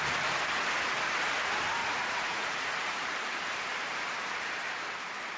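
Mountain stream rushing over rocks: a steady hiss of water that slowly fades.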